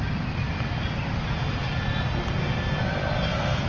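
Outdoor ambience of distant road traffic: a steady low rumble, with faint high chirps over it.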